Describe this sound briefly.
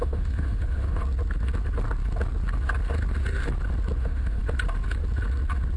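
Autocross car's engine running under load at speed on a dirt track, heard inside the cabin as a loud, steady low rumble mixed with road noise, with scattered clicks and knocks.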